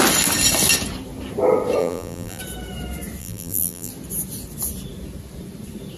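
Fried sweet potato sticks poured from a glass bowl onto a banana leaf, a rustling clatter lasting about a second. A short animal cry follows about one and a half seconds in, then a few faint chirps.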